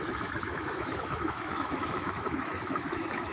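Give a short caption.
Steady splashing and lapping of swimming-pool water as a swimmer swims through it.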